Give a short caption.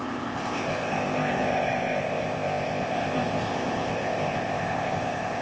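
Turbo-diesel pickup truck engines at full throttle, accelerating hard down a dirt drag strip. The engine pitch climbs and drops back several times as the gears change, with a thin high whine over the top.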